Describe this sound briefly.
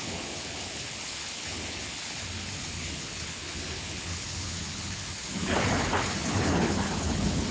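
Heavy rain pouring steadily in a thunderstorm.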